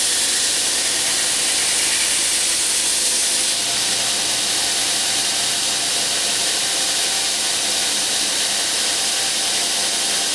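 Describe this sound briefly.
Clanks and knocks of steel parts as a belt grinder's contact wheel is swapped for a flat platen attachment.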